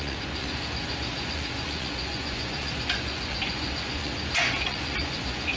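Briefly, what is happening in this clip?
Scattered metal clicks and clinks of hand tools working at a disc brake rotor and caliper, over a steady background hum.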